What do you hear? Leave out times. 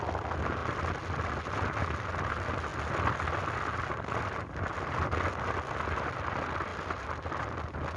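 Wind rushing over the microphone of a moving motorbike, with the bike's engine and road noise beneath.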